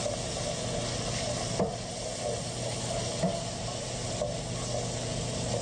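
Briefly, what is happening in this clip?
Pieces of smoked bacon sizzling steadily in a hot stainless steel pan as they render their fat. A wooden spoon stirs and breaks them up, with a few short clicks and scrapes against the pan.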